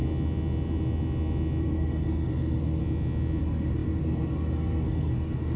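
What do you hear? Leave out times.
Boeing 737-900ER cabin noise in flight: the steady drone of the CFM56-7B turbofans with several steady whining tones over a deep rumble of engine and airflow.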